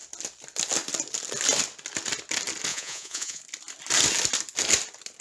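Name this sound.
plastic bag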